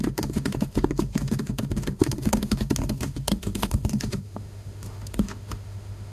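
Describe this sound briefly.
Typing on a computer keyboard: rapid, irregular runs of keystrokes with a few short pauses.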